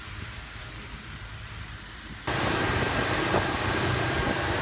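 Low steady engine hum, then about two and a half seconds in an abrupt jump to a much louder mix of a boat's outboard engine running and wind rushing over the microphone as the boat is under way.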